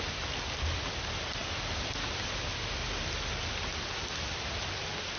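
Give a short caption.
Steady light rain pattering on surfaces, with scattered drop ticks and a couple of faint knocks as the wooden hive cover is handled.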